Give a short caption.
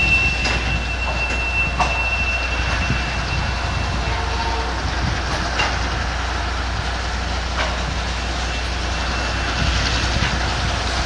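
Freight train of tank cars rolling slowly past.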